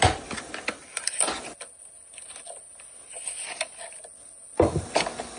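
Objects being handled and set down on a wooden tabletop: a few scattered clicks and knocks with soft packaging handling between them. The loudest is a sharp knock about four and a half seconds in, as a glass medicine bottle is put down on the table.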